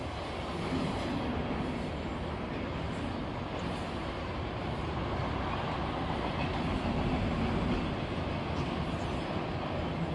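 Norfolk Southern intermodal freight train rolling past, its double-stack container cars making a steady rumble and rattle of wheels on the rails.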